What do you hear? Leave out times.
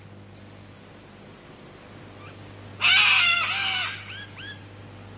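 Wild birds calling.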